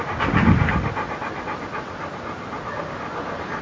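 Rottweiler panting steadily with its mouth open, in quick even breaths. A brief low rumble comes about half a second in.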